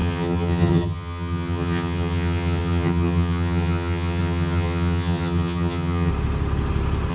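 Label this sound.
truck engine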